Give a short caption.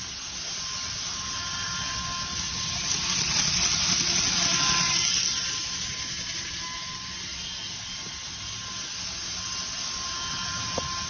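An N-scale model of a JR West 225 series 100 subseries eight-car train running around a track loop: a steady motor whine and rattling hiss of wheels on the rails.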